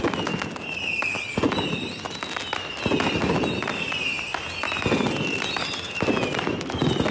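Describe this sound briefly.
Fireworks going off: many sharp bangs and crackling pops in quick succession.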